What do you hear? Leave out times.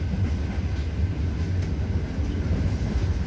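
A local diesel railcar (KRD) running at speed, heard from inside the passenger carriage: a steady low rumble with a few faint, irregular clicks from the wheels and track.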